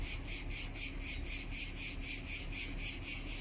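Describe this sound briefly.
Cicadas buzzing in chorus.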